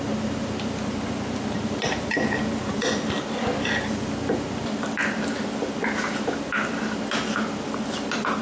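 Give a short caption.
A metal spoon clinking and scraping against a measuring cup and a glass mason jar while sticky sourdough starter is spooned out and poured. Irregular taps and clicks.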